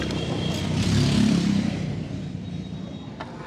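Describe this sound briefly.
Die-cast metal toy cars clinking and scraping as they are pushed along a concrete ledge.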